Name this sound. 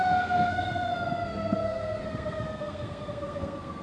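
fire truck siren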